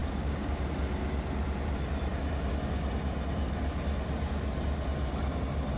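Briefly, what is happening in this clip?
Diesel engines of single-drum road rollers (soil compactors, an STA VV 900.D among them) running steadily under load, a heavy drone with a strong deep hum.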